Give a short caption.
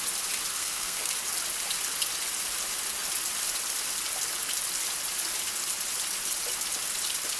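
Steady rain falling: an even hiss with scattered sharper drip ticks.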